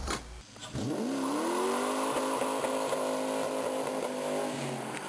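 Car doing a burnout. A low rumble first, then about a second in the revs rise sharply and hold high and steady while the rear tyres spin and smoke.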